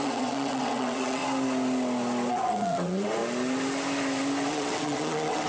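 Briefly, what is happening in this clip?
Ford Explorer's engine revving hard and held at high revs as it ploughs through a mud hole with wheels spinning.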